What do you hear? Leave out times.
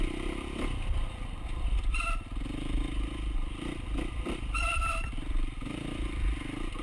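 Dirt bike engine on the throttle, revving up and easing off again and again as the bike is ridden over rough trail, with sharp knocks and clatter from the bike over the bumps.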